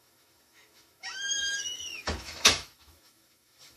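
A door hinge squeaks in a high, nearly steady tone for about a second, then the door knocks twice as it swings shut, the second knock the loudest.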